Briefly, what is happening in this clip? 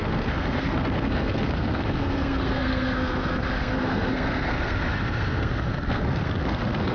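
Inline-four superbike engine running hard around a race track, its pitch rising and falling as the rider works through the gears and brakes, over heavy wind rush on the onboard microphone.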